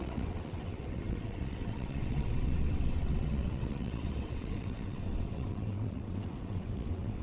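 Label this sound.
rumble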